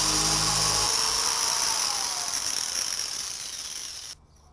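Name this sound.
power drill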